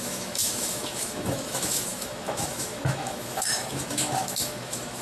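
Garlic being peeled by hand: dry papery skins crackling and rustling, with scattered sharp clicks as cloves are pulled off the bulb. The loudest click comes about three seconds in.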